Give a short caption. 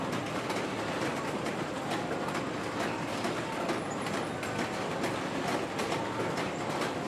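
Steady clattering and clicking of a greenhouse conveyor line running metal carriers along the row, with brief squeaks now and then.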